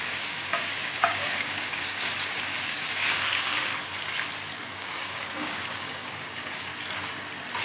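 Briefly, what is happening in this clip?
Small boneless chicken pieces sizzling in hot oil in a nonstick wok, just added to the pan. A wooden spatula now and then scrapes and taps against the pan as the pieces are turned.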